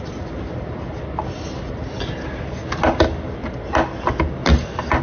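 Slime squelching and popping as it is squeezed and pulled, making fart-like noises: a quiet stretch, then about seven sharp wet pops in the last two and a half seconds.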